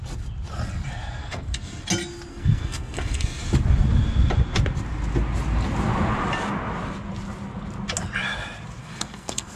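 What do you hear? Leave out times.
Hand ratchet and socket tightening the bolts of a car's rear brake caliper: scattered clicks and metal knocks.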